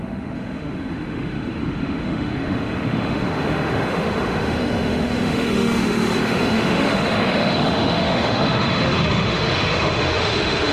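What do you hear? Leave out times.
Boeing 777-300ER on final approach.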